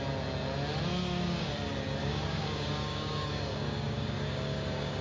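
Crane truck's engine running under load as the boom swings a hanging section of eucalyptus trunk, its pitch swelling and dipping every second or two over a steady low hum.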